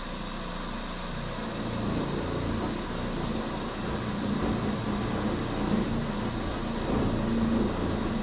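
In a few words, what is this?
power drill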